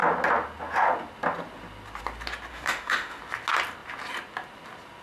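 Folded origami paper crinkling and crackling as hands pick up and handle a finished paper cat, in a quick series of short crackles that stop a little before the end.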